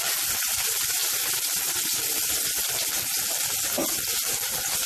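Chopped garlic and green chillies frying in hot oil in a non-stick pan: a steady sizzle with small crackles.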